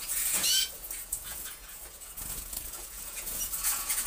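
Gloster canaries in a wire flight cage, mostly quiet: one short rising chirp about half a second in, then only faint rustling from the birds moving about.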